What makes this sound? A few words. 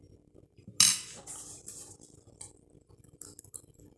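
cutlery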